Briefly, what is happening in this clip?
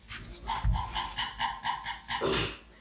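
A child's strained groaning and a held high-pitched whine as he struggles up off the floor with his legs inside a sweater's sleeves, with three dull thumps on the floor.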